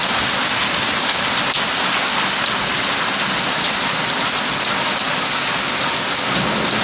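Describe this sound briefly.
Heavy rain mixed with pea-sized hail coming down like popcorn: a steady hiss of rain with many small sharp ticks of hailstones striking the porch and yard.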